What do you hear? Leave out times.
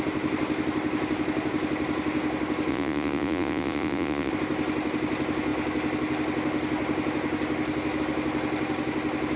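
Engine idling steadily, an even hum that holds the same speed throughout with no load or revving.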